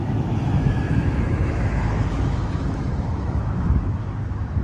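A Scania lorry pulling a flatbed trailer drives past close by. Its diesel engine and tyres make a loud, steady rumble.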